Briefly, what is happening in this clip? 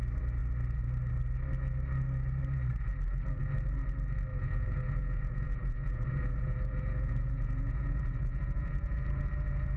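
2013 Honda Foreman ATV's single-cylinder four-stroke engine running while riding, heard close from the front rack.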